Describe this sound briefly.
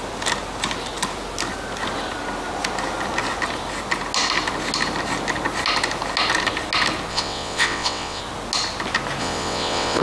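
Scattered small metallic clicks and ticks of a screwdriver tightening a worm-drive hose clamp on a power steering reservoir hose, coming in irregular clusters.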